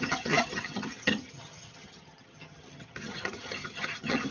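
Spoon beating thick flour batter in a steel bowl: faint wet slaps and clicks of the spoon against the bowl, stopping for about a second and a half midway, then starting again.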